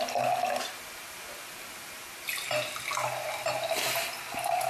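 Red wine poured from a bottle into a wine glass, in two pours: the first trails off about a second in, the second starts about two and a half seconds in. There is a sharp tick about four seconds in.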